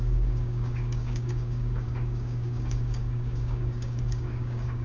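Scattered light clicks and ticks of a ribbon cable and small tools being handled on a workbench, over a steady low hum.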